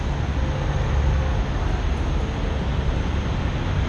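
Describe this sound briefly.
Wind buffeting the microphone outdoors.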